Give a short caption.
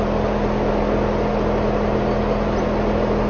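Car driving along a street: a steady low engine hum with road and wind noise.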